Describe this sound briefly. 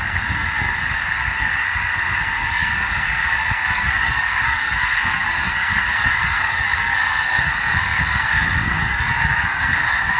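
A huge flock of snow geese calling all at once: a dense, continuous din of overlapping high honks, with a low rumble underneath.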